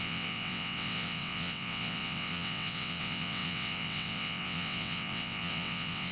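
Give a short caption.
Electric motors and propellers of a tricopter in flight, a steady buzzing whine with a hiss of air, heard from the camera on the craft itself.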